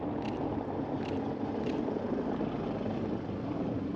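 Steady outdoor street background noise, a continuous even rush like distant traffic, with a few faint light clicks roughly every 0.7 seconds in the first half.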